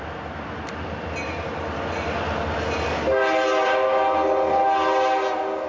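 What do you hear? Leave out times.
EMD diesel freight locomotive approaching with its engine rumbling.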